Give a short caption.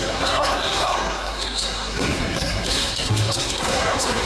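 Live basketball game sound: a ball bouncing on the hardwood court with players' and coaches' indistinct shouts, echoing in a large, mostly empty hall.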